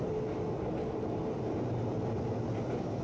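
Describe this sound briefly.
Kobe Electric Railway electric train climbing a steep grade.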